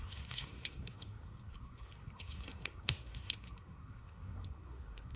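Blade of a multi-layer 91mm Victorinox Swiss Army Knife snapping shut against its backspring with one sharp click, followed by fainter clicks and rubbing as gloved fingers handle the knife and start pulling out the small blade.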